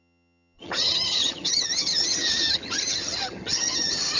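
Animal calls: four high cries with a wavering pitch, each about a second long with short breaks between, starting about half a second in and cutting off sharply near the end.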